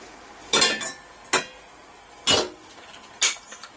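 Metal kitchenware clanking: a stainless steel potato ricer, loaded with a boiled potato, knocking against a stainless saucepan as it is handled and set in place. Four separate clanks, about a second apart, each with a short ring.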